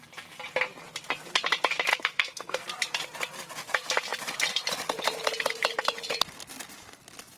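Busy clicking and rattling of food being prepared by hand: packets and a metal plate being handled, with stirring or scraping sounds. A brief steady hum about two-thirds of the way through.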